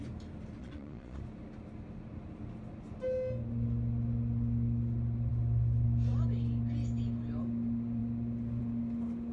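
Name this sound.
elevator pump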